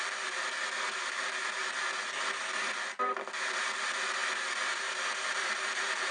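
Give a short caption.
P-SB7 spirit box in reverse sweep through stereo speakers: a steady hiss of radio static with chopped station fragments.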